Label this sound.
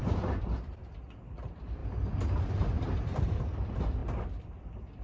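wind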